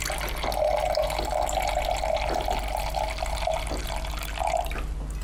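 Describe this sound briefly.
Red wine being poured into a stemmed wine glass.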